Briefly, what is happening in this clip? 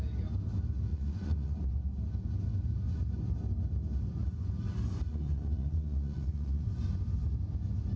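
Steady low mechanical rumble from a slingshot thrill ride while the riders sit strapped in before launch.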